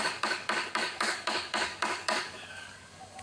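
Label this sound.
hammer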